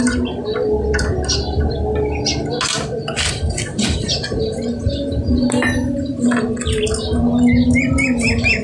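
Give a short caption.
Irregular light clicks and taps from hands handling a bicycle's front brake cable and metal fittings. Small birds chirp in the background.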